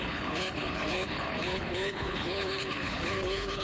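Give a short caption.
Several dirt bike engines revving up and down as the riders hold wheelies on the throttle, with the pitch rising and falling throughout.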